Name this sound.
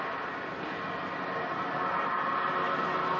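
traffic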